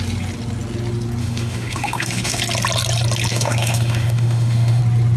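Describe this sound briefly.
Water sloshing and dripping as a mesh bag of wet wool fleece is squeezed and lifted out of soapy wash water in a plastic tote, with water streaming off the bag.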